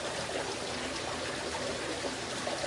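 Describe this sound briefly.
Steady splashing and trickling of water from a bubbling fountain in a round stone bowl.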